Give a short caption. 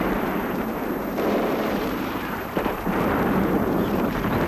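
Battle gunfire.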